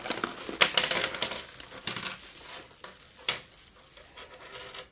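Bubble wrap rustling and crinkling as plastic toy soldier figures are unwrapped, with several sharp clicks of the hard plastic figures knocking against the cardboard box and the tabletop, mostly in the first half.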